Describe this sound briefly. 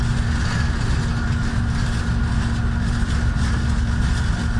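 GEU40 diesel-electric locomotive running steadily at speed, heard from its cab: a constant engine drone with a steady hum over the low rumble of the train on the rails.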